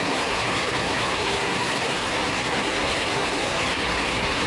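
Steady running water of a koi pond, water flowing and splashing into it without a break.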